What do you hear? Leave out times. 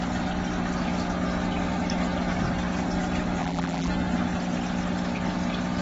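Aquarium filter running: a steady low hum with water trickling.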